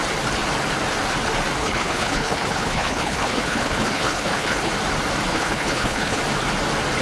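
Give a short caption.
Steady rainfall: an even, unbroken hiss of rain that neither swells nor fades.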